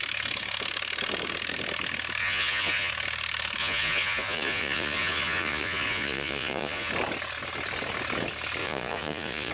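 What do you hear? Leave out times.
Farmall 300 tractor engine running steadily at a distance while pulling a disc harrow and quack digger through the soil, under a steady hiss.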